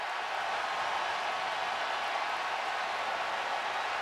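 Large stadium crowd cheering and clapping at a steady level, celebrating a goal just scored.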